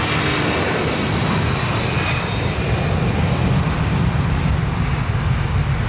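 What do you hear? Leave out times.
Airbus A330 freighter's twin jet engines at high power on the take-off roll.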